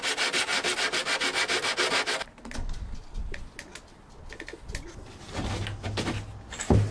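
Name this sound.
hammer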